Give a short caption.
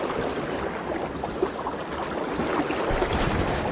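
Fast, turbulent river rushing steadily, swelling louder and softer.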